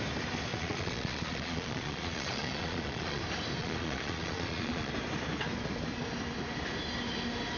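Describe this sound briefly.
Freight cars of a long train rolling past close by, the wheels clacking over the rail joints in a steady, dense rattle.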